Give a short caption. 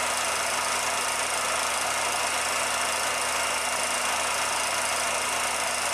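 A 16mm film projector running steadily: an even mechanical whirr with a constant low hum and no changes.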